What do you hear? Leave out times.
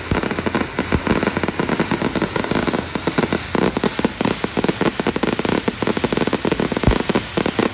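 Aerial fireworks bursting in dense, rapid volleys of bangs and crackles.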